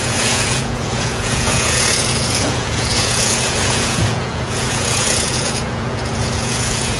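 Plastic toy car's wheels rolling and scraping on a smooth floor as it is pushed back and forth by hand, a rough rubbing hiss that swells and fades in repeated strokes.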